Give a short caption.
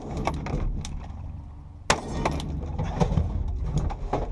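Semi-automatic AR-style rifle fired from inside a metal van: sharp shots at irregular spacing.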